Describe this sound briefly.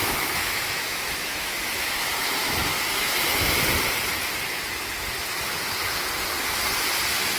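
Small lake waves breaking and washing up onto a sandy, pebbly shore.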